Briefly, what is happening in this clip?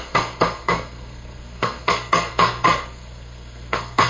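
Mallet tapping a wood chisel that is cutting into a block of wood.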